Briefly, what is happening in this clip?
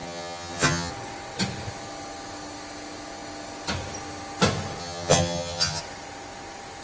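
Hydraulic pipe-end shrinking machine running with a steady hum, with sharp metal clanks and knocks as oval metal pipes are handled and pushed into its die.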